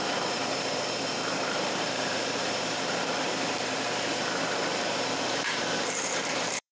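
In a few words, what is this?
milling machine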